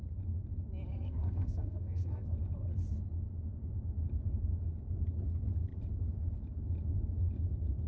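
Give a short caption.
Steady low rumble of a car's engine and tyres heard from inside the cabin while driving.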